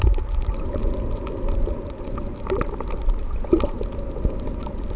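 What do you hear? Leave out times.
Underwater sound picked up by a submerged camera: a steady muffled gurgle of moving water with a low rumble, scattered with many sharp clicks.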